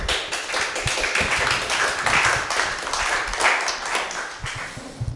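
A small audience applauding, the clapping thinning out near the end.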